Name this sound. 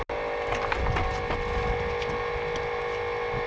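knocks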